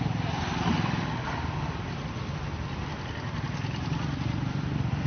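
A motor vehicle engine running steadily, a low rumble with a fast even pulse.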